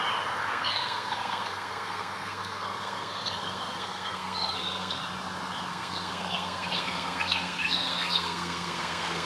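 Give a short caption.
Several songbirds chirping and calling.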